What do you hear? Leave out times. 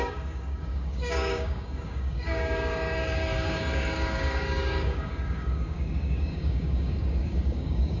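CN diesel freight locomotives passing close by with a steady low rumble. The lead unit sounds its horn in the grade-crossing pattern.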